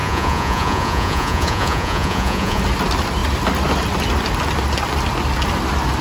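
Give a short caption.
Steady rain falling, with a low rumble of strong wind underneath.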